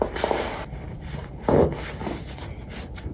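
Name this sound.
bag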